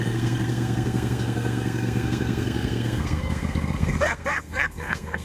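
John Deere X350 lawn tractor's engine running steadily, at a higher pitch at first, then lower and deeper from about two and a half seconds in. A few short, sharp noises come over it near the end.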